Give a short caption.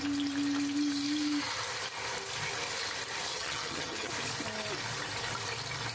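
Pork pieces deep-frying in very hot oil.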